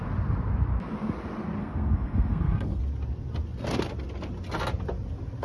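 Street noise with wind on the microphone and a low traffic rumble; about two and a half seconds in it cuts to a quieter background with three or four short clicks and rustles.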